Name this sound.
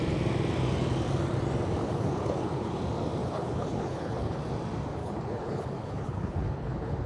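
vehicle engine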